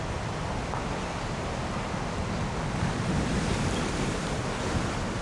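Ocean surf breaking and washing on a rocky shoreline of black lava rock, a steady rush of noise.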